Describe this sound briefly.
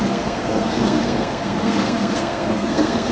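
Front-loading washing machine tumbling a load of laundry.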